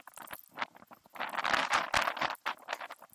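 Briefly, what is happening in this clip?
Aerosol spray-paint can spraying in short hissing bursts, with crackly sputtering between.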